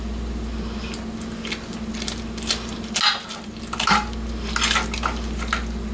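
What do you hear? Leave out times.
Metal knife and utensil scraping and clinking against a glass baking dish while carving a cooked whole chicken, with a few sharp clinks and two longer stretches of scraping, over a steady low hum.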